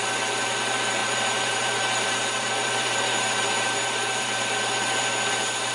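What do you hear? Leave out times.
Chinese mill-lathe combination machine running steadily, its spindle turning a metal chuck back plate while a brazed carbide tool takes a light 1.5-thousandth finishing cut on the register surface. A steady high whine sits over the machine's hum.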